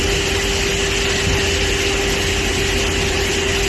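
Steady mechanical hum over an even hiss of background noise, like machinery or ventilation running. One soft knock comes about one and a half seconds in.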